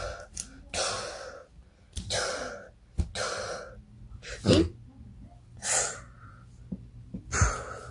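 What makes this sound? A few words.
child's voice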